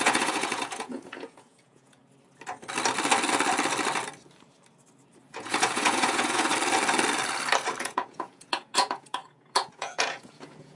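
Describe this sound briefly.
Domestic straight-stitch sewing machine stitching in short runs.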